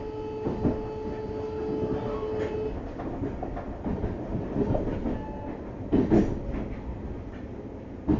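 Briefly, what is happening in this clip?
Interior running sound of a JR Hokkaido 733 series electric train, heard from a motor car: a steady rumble with wheels clicking over rail joints as the train approaches a station stop.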